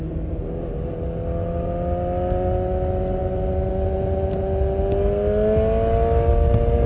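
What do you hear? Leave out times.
BMW S1000R inline-four engine running through an Akrapovic full exhaust while riding.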